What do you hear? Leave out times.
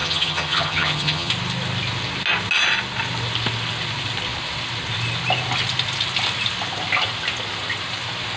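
Chopped tomato, onion and chili sizzling in hot oil in a stainless steel wok.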